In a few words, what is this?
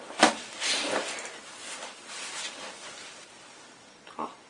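backpack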